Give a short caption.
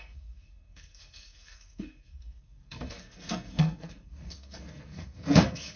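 Kitchen handling noises.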